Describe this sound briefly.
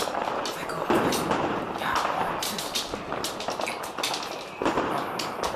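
Recording of firecrackers and fireworks played through a small portable speaker as noise-desensitisation training for a dog.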